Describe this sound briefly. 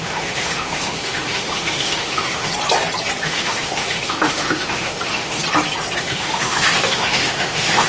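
Tap water running steadily from a flexible hose into the open belly of a gutted fish as it is rinsed, with fingers rubbing inside the cavity.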